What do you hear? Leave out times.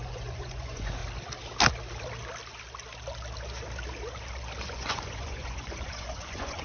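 Water running through an opened beaver dam, with a long-handled rake splashing and scraping through the shallow water and a few sharp knocks.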